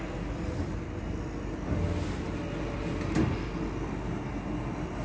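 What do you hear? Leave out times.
Newly fitted Panasonic hermetic freezer compressor running with a steady hum, freshly charged with R134a refrigerant and drawing about 1.7 amps against its 1.8-amp rating.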